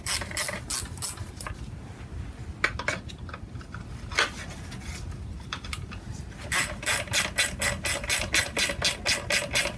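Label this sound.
ratchet wrench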